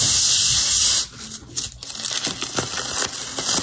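A palm rubbing rice paper pressed onto a gel printing plate, a soft rustle that fades out about a second in. After that, only faint crinkles and ticks of the paper as it is peeled off the plate.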